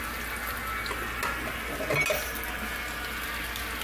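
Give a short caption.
Batter-coated green bean bundles frying in oil in a skillet, a steady sizzle, with a few sharp clicks and knocks now and then.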